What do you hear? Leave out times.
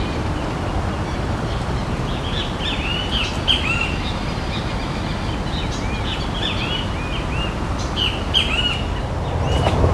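Birds chirping in short, quick, repeated calls that come in clusters, over a steady low background noise, with a few sharp clicks.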